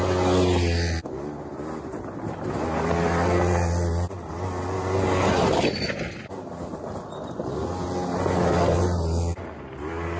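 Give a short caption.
Four-wheel ATV engine revving and easing off as the quad drives past on a gravel forest track, heard in several short spliced clips with abrupt cuts between them.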